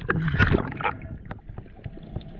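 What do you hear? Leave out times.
Choppy sea water sloshing and splashing around a camera at the surface. After a quieter stretch it gives way to a low, muffled rush of water as the spearfisher dives under.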